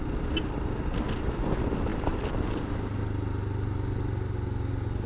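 Royal Enfield Himalayan's single-cylinder engine running while the bike rides in traffic. The engine settles into a steady note about halfway through.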